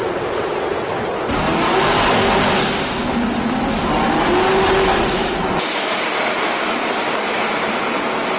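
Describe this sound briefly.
Twin-turbo 572 cubic-inch big-block V8 of a 1969 Camaro running loud, with repeated hard pulls where the engine note climbs in pitch.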